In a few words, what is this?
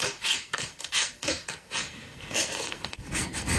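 marker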